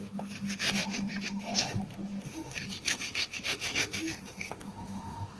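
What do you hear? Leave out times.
A kitchen knife cutting into a peeled ripe mango in quick, repeated strokes, dicing the soft wet flesh. The strokes come in about five short runs.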